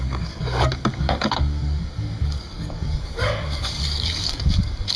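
Plastic cowl cover from a Mercedes W202 windshield being handled: a few sharp knocks and clicks about a second in, then rustling as it is put down on dry leaves, over a steady low rumble.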